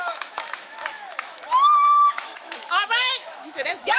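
People's voices shouting and chattering, with one loud held yell about two seconds in and more calls just before the end.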